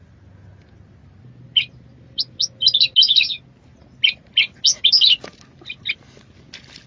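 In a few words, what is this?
bird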